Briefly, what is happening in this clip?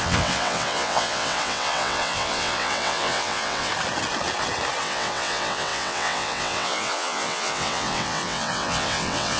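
Water gushing steadily out of a split in an old tree trunk and splashing into the flooded puddle at its base.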